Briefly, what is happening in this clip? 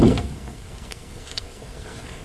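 Firewood rounds being dropped one at a time into the bed of a Polaris Ranger utility vehicle.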